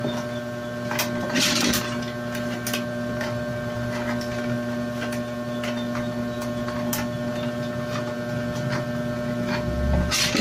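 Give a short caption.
Steady low electrical hum, with faint crackling and rustling of dry wicker strands being woven by hand; three louder crackles stand out, spread through the stretch.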